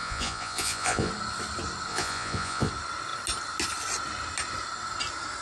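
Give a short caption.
Scattered metal clinks and knocks as drained, parboiled rice is tipped from a metal bowl into a pan and spread with a slotted steel spoon.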